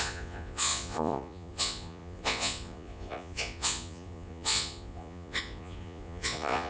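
A metal spoon clicking and clinking against the container of pickled red onions as they are scooped out and spooned onto toast: a string of short irregular taps, the loudest about a second in.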